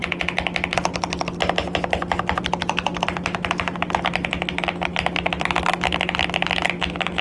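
Modded Tester 68 mechanical keyboard with XDA-profile keycaps being typed on quickly and steadily, a dense run of key strokes with a "nice and creamy" sound.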